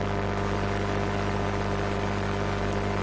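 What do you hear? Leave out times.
Steady electrical mains hum with a faint buzz, unchanging throughout; no handling or other sounds stand out above it.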